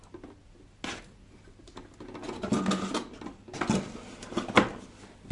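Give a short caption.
Cardboard boxes and packaging handled during a laptop unboxing.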